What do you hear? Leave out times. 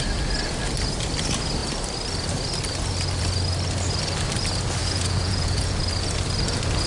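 Night ambience of insects chirping in a steady pulsing rhythm.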